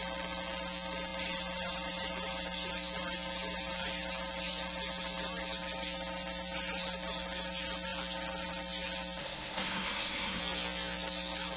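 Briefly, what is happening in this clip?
Steady electrical buzzing hum, unchanging in pitch and level.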